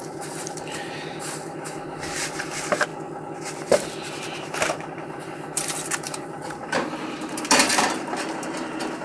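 Toaster oven's convection fan running with a steady hum, under scattered clicks and rustles of shredded HDPE plastic being handled in a foil pan. Near the end the oven door is opened with a clatter.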